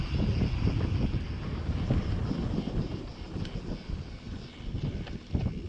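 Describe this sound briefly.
Wind buffeting the microphone, mixed with the rumble and frequent small knocks of a mountain bike rolling fast downhill over a dirt trail.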